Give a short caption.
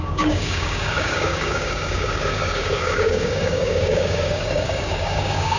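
Tap water running from a sink faucet into a sample container.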